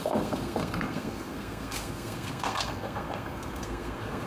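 A handful of faint clicks and taps as a pick and a plastic butane torch lighter are handled and set down on a counter, the sharpest about two and a half seconds in, over a steady low background hum.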